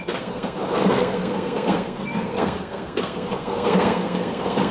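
Mail franking machine running, feeding envelopes through one after another: a steady motor hum with a sharp clack about once a second as each envelope is printed and ejected into the tray, and a couple of faint short beeps.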